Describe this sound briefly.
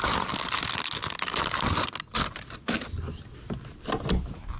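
Plastic bag of soft plastic fishing worms crinkling as it is rummaged through and handled.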